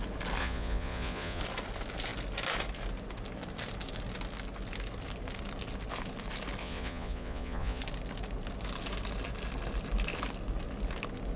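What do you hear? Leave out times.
Broth simmering in an earthenware pot on a portable gas burner, with a few sharp clicks of chopsticks against the pot.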